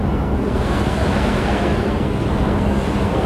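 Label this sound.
ocean waves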